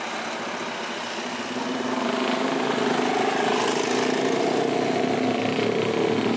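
Street traffic: a heavy diesel tractor unit without a trailer driving off. About one and a half seconds in, a nearer engine grows louder and then holds a steady note.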